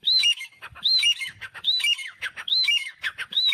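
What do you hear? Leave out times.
Grey francolin calling.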